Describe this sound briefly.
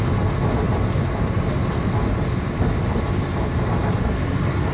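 A moving train heard from on board: the steady running rumble of the wheels on the rails.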